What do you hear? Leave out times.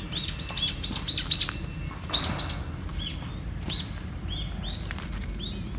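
Small birds chirping.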